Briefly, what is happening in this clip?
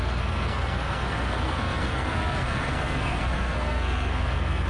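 Diesel engines of heavy construction machinery running with a steady low rumble.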